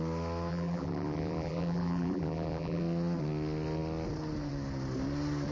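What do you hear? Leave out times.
Honda CRF450RR single-cylinder four-stroke engine heard onboard, accelerating hard through three upshifts.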